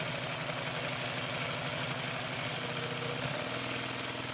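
Consew P2339RB double-needle walking-foot industrial sewing machine starting up abruptly and running at speed, stitching through two layers of vinyl with a fast, even mechanical chatter.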